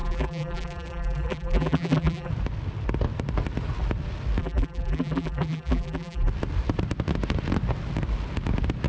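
Aerial fireworks display: shells bursting overhead in a close run of sharp bangs and crackles over a steady low rumble.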